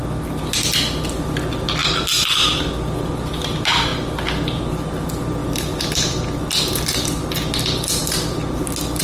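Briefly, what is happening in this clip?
Dungeness crab shell cracking and snapping as it is picked apart by hand. Scattered sharp cracks and small clicks, a few louder ones among many faint ticks.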